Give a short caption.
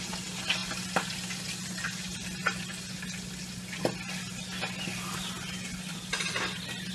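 Cats crunching dry kibble from a plastic bowl.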